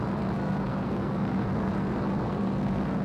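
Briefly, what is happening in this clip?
Spitfire's piston engine and propeller running steadily in flight, heard from inside the cockpit: a loud, unbroken drone with a strong low hum.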